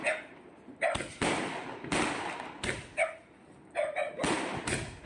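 Firecrackers going off: about six sharp bangs at irregular intervals, some louder and closer than others, each with a short echoing tail.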